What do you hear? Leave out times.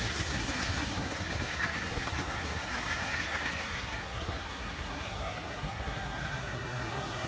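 An Amtrak passenger train's bilevel cars rumble past with wheels clacking on the rails, and the sound fades as the train leaves.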